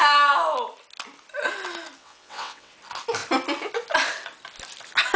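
Girls laughing and giggling in short bursts.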